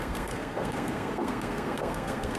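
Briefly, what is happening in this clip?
Scattered laptop keystrokes, short sharp clicks, over a steady rushing room noise.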